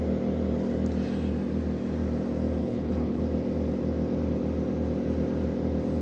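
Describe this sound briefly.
Dinking DK2300i-M and Harbor Freight Predator inverter generators running together in parallel under a heavy load of about 3,000 watts, near the pair's combined rated output.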